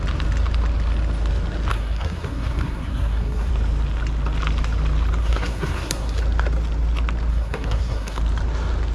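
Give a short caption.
Steady low wind rumble on an action camera's microphone and tyre noise from an e-bike riding over a paved path, with scattered small clicks and rattles.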